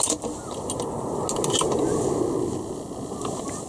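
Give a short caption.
A few scattered sharp clicks and knocks over a steady low hiss.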